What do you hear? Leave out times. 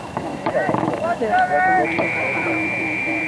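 Indistinct voices of sideline spectators talking and calling out.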